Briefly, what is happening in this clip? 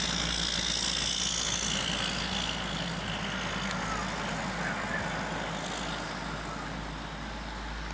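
Log truck's engine pulling up a hill: a steady, loud engine note.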